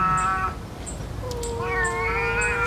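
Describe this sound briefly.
Stray cat meowing in two long, drawn-out yowls.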